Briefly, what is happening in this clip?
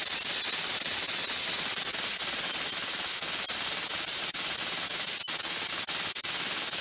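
Steady high hiss from a running automatic screw-inspection machine, with faint irregular clicks throughout.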